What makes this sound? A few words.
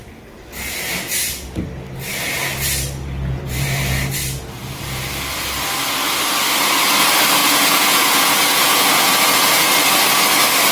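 bandsaw mill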